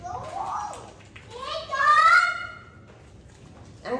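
A young child's high-pitched voice calling out twice, a short call and then a longer, louder one whose pitch rises.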